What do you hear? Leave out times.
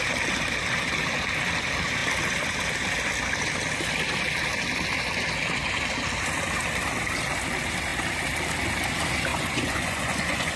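Running water in a koi pond, a steady even rush, with a few faint ticks now and then.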